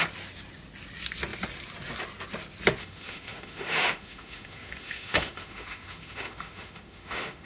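Gloved hands rubbing seasoning into a raw pig head in a disposable aluminium foil pan: irregular rubbing and handling strokes, with crinkles and a few sharp clicks from the foil pan.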